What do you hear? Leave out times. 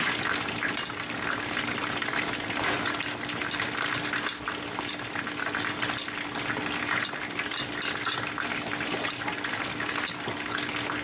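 Whole fish frying in oil in a pan, a steady sizzle with frequent sharp crackling pops, together with napa cabbage boiling in a steel pot as it is stirred with chopsticks.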